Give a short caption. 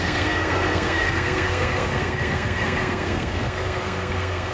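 Heavy forestry machines, a tracked-wheel logging machine with a grapple boom, running their diesel engines steadily.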